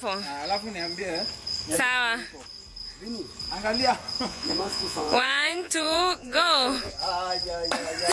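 A cricket trilling: one steady, high-pitched continuous tone throughout. Loud, excited men's voices rise over it in wavering bursts, the loudest near the start, about two seconds in, and again after five seconds.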